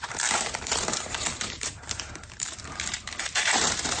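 Crinkling plastic packaging being handled to open a CD release, in irregular bursts with sharp crackles: the loudest about half a second in, another shortly before the end.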